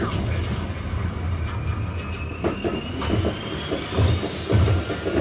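Fireworks going off: a dense run of low booms and sharp cracks, with whistling tones gliding in pitch.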